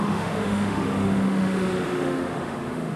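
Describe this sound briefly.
Heavy diesel truck-and-trailer unit hauling a bulk cement tanker, its engine working steadily uphill.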